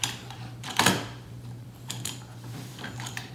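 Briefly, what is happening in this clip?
Plastic pieces of a Hot Wheels Downtown Burger Dash playset clicking and knocking on a wooden tabletop as they are handled and fitted together, in irregular clicks with a few louder knocks.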